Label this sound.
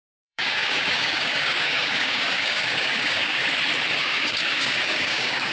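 stream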